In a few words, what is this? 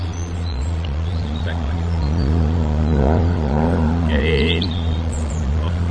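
engine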